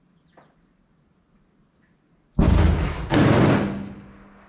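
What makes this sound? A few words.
shotgun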